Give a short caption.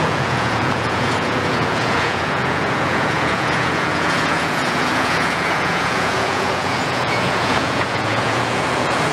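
Diesel engines of heavy demolition excavators running under load, their pitch rising and falling as they work, over steady road traffic noise. A lorry passes late on.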